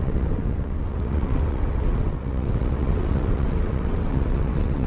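Vespa scooter cruising at steady speed: an even mix of engine and road noise with wind rushing over the microphone.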